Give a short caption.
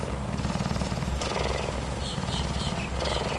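Cougar purring steadily while it is scratched on the face.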